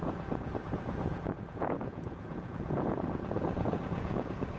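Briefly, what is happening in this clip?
Motorboat running under way, its engine a steady hum under wind buffeting the microphone.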